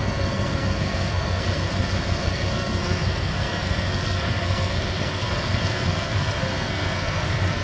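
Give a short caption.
Engine of a river cargo ferry vessel running steadily under way: a continuous low hum over the churn of its propeller wash.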